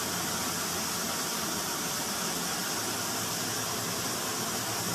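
Water rushing steadily into a concrete cistern tank through the inlet pipe, an even hiss, with a motor's steady low hum underneath.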